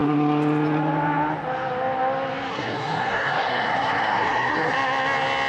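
Rally car engines on a closed stage road. One car's engine fades as it drives away, and from about halfway the next car's engine grows louder as it approaches.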